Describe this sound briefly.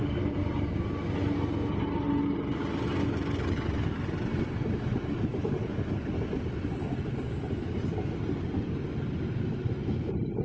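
Passenger train rolling past, its wheels clattering steadily over rail joints and switch points in a loud, continuous rumble.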